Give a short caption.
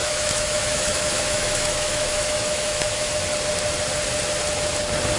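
Deep-ocean hydrophone recording of a ship's propeller.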